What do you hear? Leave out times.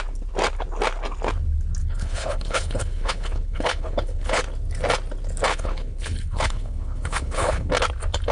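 Close-miked chewing of boneless chicken feet: rapid, irregular crunchy and crackly mouth clicks with wet, sticky smacking, running steadily over a low hum.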